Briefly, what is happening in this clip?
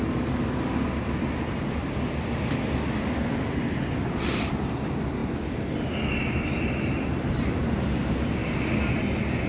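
CTA city buses driving past on a downtown street, their diesel-hybrid engines giving a steady low rumble among the traffic.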